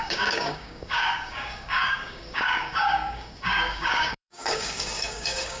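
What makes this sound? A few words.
frying pan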